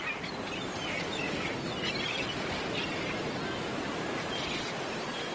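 Sea waves washing steadily, with birds chirping now and then over the surf.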